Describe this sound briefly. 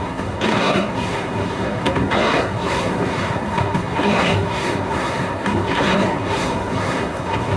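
Pillar drill boring bolt holes through a cast iron truck brake drum.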